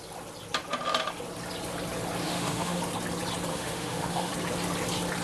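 Rib-eye steaks sizzling on a charcoal grill grate, a steady hiss that grows slightly louder, over a steady low hum. A few light clicks about a second in.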